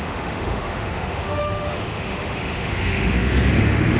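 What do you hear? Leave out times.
Busy city street traffic.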